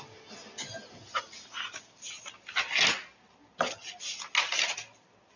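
A few irregular knocks and rustles of objects being handled and set down on a desk, with short quiet gaps between them.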